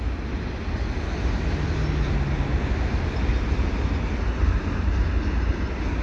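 Freight train's double-stack container well cars rolling past, a steady rumble of steel wheels on rail.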